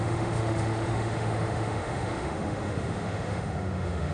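Large crawler bulldozer's diesel engine running steadily as the machine pushes a load of earth with its blade.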